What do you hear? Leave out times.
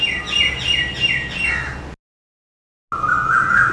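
Birds calling: runs of quick, high repeated chirps, and lower calls through the rest.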